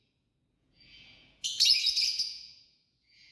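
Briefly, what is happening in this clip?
Lovebirds chirping: repeated bursts of high-pitched chirps with short pauses between them, some bursts much louder than others.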